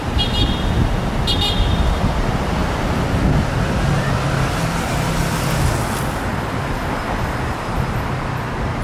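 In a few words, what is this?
traffic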